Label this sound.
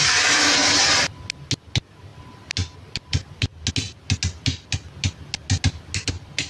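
model kit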